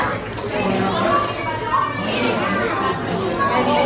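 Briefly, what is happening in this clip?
Indistinct chatter of a crowd of visitors, mostly children's voices talking and calling out, with no single clear voice up front.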